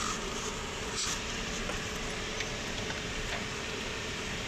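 Steady background hiss with a faint hum, broken by a few light clicks and ticks, the sharpest a little under a second in.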